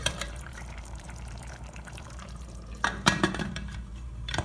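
Pressure cooker's metal lid being fitted and closed onto the pot: a few sharp metal clicks and clinks, with a cluster of them about three seconds in.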